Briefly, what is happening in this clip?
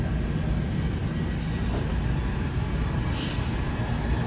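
Steady low rumble of a large store's background noise.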